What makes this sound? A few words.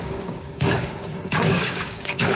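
ice breaking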